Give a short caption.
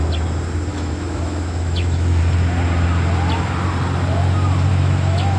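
Coach bus engine running with a steady low drone.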